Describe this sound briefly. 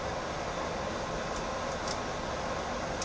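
Steady rushing flight-deck noise of a Boeing 737-800 on final approach.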